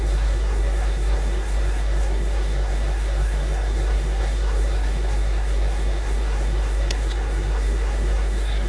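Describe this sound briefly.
Steady electrical mains hum with a ladder of overtones and a thin high whine, picked up by the recording setup.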